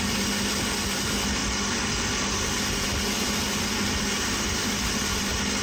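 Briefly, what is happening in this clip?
Bench grinder running steadily, a steady hum with a tone around 200 Hz under an even whirr, as a small knurled metal ring is worked against its spinning wheel.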